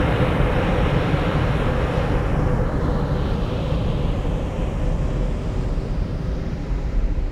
Binckhorst Haven, Den Haag - Vent by bridge
Loud airco vent, moving mic. traffic on bridge, quiet harbour ambience. Soundfield Mic (ORTF decode from Bformat) Binckhorst Mapping Project